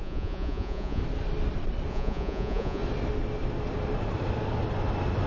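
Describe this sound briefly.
Jet engines of a Boeing 737-800 airliner running as it taxis, a steady low rumble with wind on the microphone.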